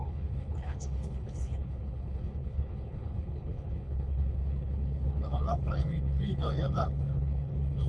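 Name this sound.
truck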